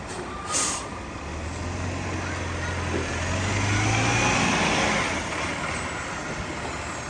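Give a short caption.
Nova Bus LFS city bus running at a stop.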